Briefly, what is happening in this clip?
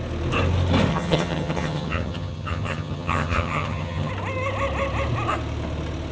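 Diesel engine of a JCB 3DX backhoe loader running as the machine moves about.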